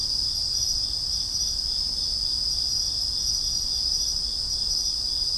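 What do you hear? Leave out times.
A night chorus of crickets, bell crickets among them, calling steadily. Several high-pitched songs overlap.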